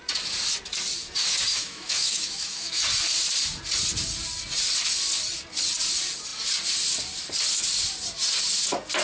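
Hand-sanding inside a large telescope tube: a sanding block rubbed back and forth in quick, uneven strokes, about one or two a second.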